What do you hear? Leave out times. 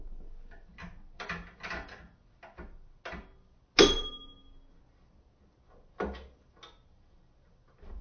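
Scattered metal clicks, knocks and rattles as the Porter-Cable floor drill press's table is swung on its column and clamped in place.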